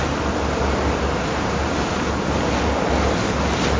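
Steady low rumbling noise with a hiss above it, unbroken and without strokes or tones.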